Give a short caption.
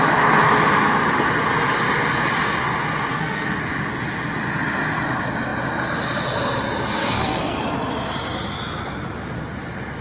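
Highway traffic.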